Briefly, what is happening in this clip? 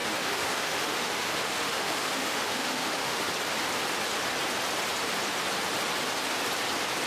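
Steady rain falling in a forest, heard as an even hiss with no thunder.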